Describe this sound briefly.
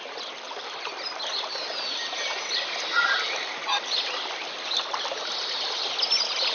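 Many small birds chirping and twittering together in a dense outdoor chorus over a faint steady hiss.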